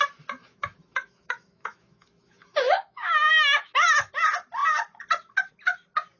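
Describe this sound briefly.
Boys laughing hard.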